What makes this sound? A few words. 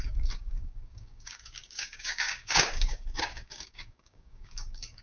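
card pack wrapper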